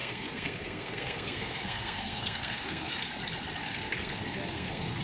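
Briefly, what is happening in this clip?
Heavy rain pouring down in a steady, dense hiss, almost like a monsoon.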